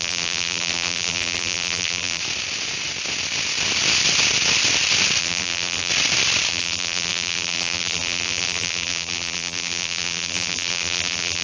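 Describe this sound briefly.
Ground fireworks fountains crackling and hissing densely as they spray sparks.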